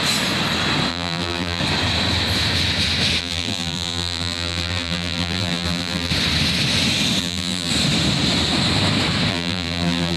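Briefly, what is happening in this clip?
Freight train of tank cars and covered hopper cars rolling past close by.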